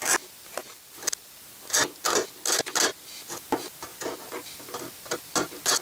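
Hand-pushed wood chisel paring the end of a router-cut mortise square: a string of short, irregularly spaced clicks and scrapes as the edge cuts into the wood.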